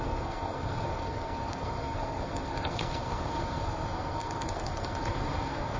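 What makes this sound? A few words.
computer mouse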